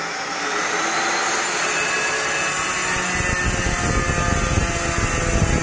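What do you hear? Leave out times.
Handheld electric tile cutter with a diamond blade running loud and steady, its motor whining as the blade grinds through a ceramic floor tile.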